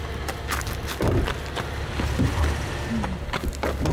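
Chevrolet Traverse SUV door handled outdoors: a door thumps shut about a second in, followed by a few lighter clicks and knocks at the door, over a steady low rumble.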